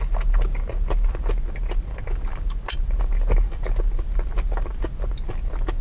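A person chewing a mouthful of burger: soft, irregular crunching from the crisp hickory sticks (thin potato sticks) in it. One sharper click about two and a half seconds in.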